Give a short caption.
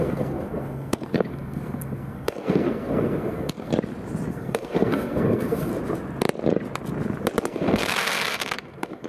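A Magnus Phenom 350-gram consumer fireworks cake firing shot after shot.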